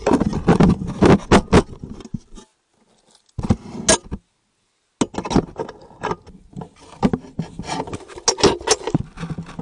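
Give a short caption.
Handling noise on a trail camera: cloth rubbing, scraping and knocking against the camera body.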